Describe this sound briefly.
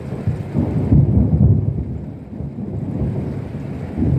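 Thunder rumbling in several long rolls over steady rainfall.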